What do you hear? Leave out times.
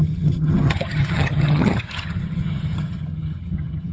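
Jet ski engine running with its pitch rising and falling, and lake water splashing and sloshing around a GoPro at the surface.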